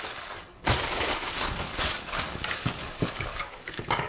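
Aluminium foil crinkling and crackling as it is pressed over a baking pan, with a sharp thump about a second in and a few small knocks later.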